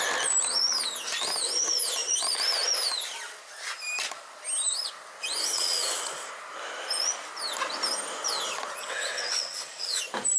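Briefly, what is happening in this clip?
Manual wheelchair rolling across a concrete floor.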